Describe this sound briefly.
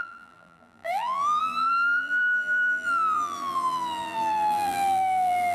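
Fire engine and ambulance sirens starting up on an emergency response.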